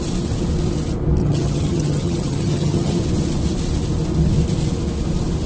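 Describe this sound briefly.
Car cabin noise while driving at motorway speed: a steady low rumble of tyres and engine.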